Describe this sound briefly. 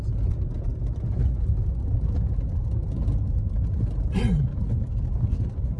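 A car being driven: a steady low rumble of engine and road noise, with a few sharp clicks scattered through it.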